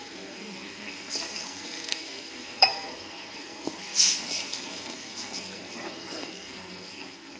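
Wooden spatula stirring a thickening gram-flour gravy in a metal kadai: wet sloshing and scraping, with a few sharp knocks of the spatula against the pan, the loudest about three and four seconds in.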